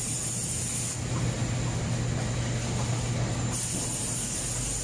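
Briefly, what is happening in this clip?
Steady running noise of a bag-packing and conveyor line: a constant low motor hum under a high hiss.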